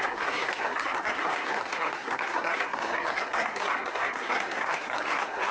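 A room full of people applauding: many hands clapping steadily without a break.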